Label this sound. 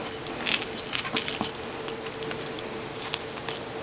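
kitten play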